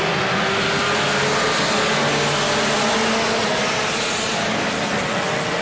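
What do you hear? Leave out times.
A field of four-cylinder enduro race cars running together around the oval. Their many engines overlap into one steady, loud sound whose pitches keep rising and falling as cars pass and rev.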